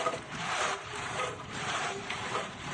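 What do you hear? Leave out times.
Jute-wrapped clay pot packed with ice and kulfi moulds being worked back and forth by hand, the ice and moulds grinding and rubbing against each other and the pot.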